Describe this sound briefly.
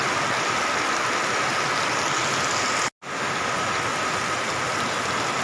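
Heavy rain pouring down in a dense, steady hiss.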